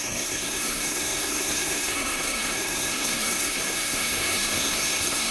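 Small CNC lathe turning an aluminium velocity stack with a carbide tool: a steady, even hiss with faint steady whines from the running machine. The cut is smooth, with no chatter at 0.05 mm per revolution feed.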